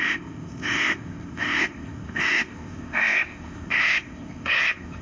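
A waterfowl calling over and over: seven short nasal honking calls at an even pace, about one every three-quarters of a second.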